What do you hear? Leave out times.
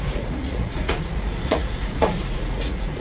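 Irregular light clicks and knocks of objects being handled out of view, over a steady low room hum.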